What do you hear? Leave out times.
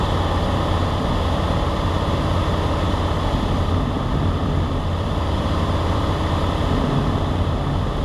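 Single-engine light airplane's piston engine and propeller droning steadily in flight, heard from inside the cabin as a loud, even low hum.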